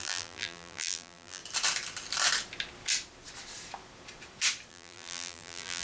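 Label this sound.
pistol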